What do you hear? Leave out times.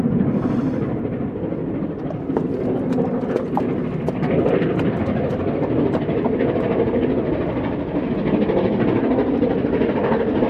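Mainline steam locomotive working a passenger train, its chuffing exhaust heard over the clickety-clack and rumble of the coaches on the rails.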